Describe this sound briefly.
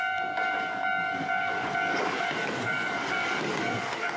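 Japanese level-crossing warning bell ringing in a steady repeating rhythm while a Kintetsu electric train passes with its wheels clattering over the rail joints.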